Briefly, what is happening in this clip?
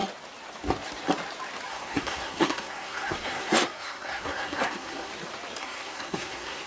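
A steady hiss throughout.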